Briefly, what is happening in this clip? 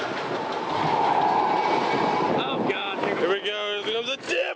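Spinning roller coaster car rolling and rattling along its steel track.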